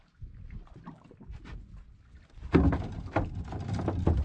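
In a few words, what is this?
fish flapping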